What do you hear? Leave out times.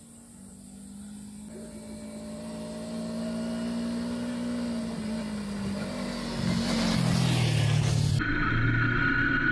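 Kawasaki Versys 250 motorcycle approaching up the road, its engine growing steadily louder.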